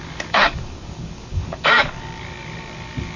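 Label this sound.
servo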